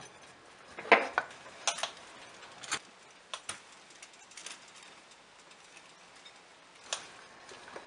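A wooden rolling pin rolling out dough on a wooden board, with faint, scattered light clicks and knocks, several close together near the start and a last one near the end.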